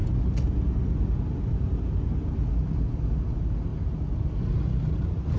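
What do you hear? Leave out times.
Suzuki Mehran's 800cc three-cylinder engine and tyre noise heard from inside the cabin while driving, a steady low rumble.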